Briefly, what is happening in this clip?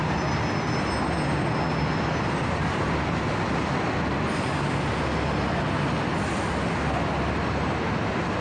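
Steady street traffic noise from double-decker buses and cars.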